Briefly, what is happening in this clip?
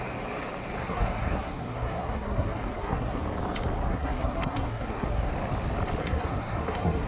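Wind buffeting the microphone on a mountain bike descending a dirt trail, mixed with the rumble of knobby tyres on dirt and the bike's rattles and knocks over rocks and roots.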